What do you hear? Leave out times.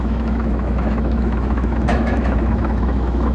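Heavy earthmoving machinery at work: a diesel engine runs steadily, with scattered clanks and knocks.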